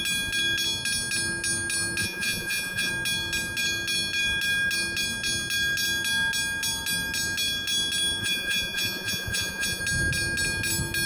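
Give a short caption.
Westinghouse hybrid level-crossing bell ringing steadily as the crossing warns.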